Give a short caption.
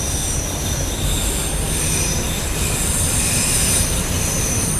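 Class 314 electric multiple unit running, its wheels squealing in high-pitched tones over the rumble of the train.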